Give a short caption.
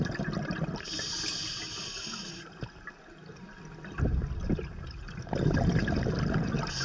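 Scuba diver breathing through a regulator underwater.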